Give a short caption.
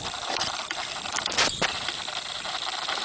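Paddling an inflatable raft: a few sharp knocks of the paddle against the boat.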